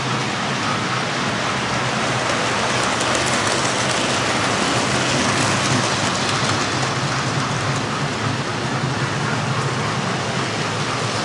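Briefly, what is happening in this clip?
Several model railway trains running on the layout: a steady whirring rattle of motors and wheels on the track.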